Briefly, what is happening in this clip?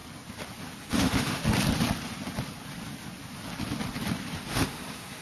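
Steady rush of a small waterfall and stirred water in a canyon pool.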